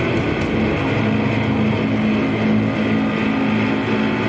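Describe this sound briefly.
Powerviolence band playing live, loud and dense: distorted guitar and bass with drums in a steady wall of noise.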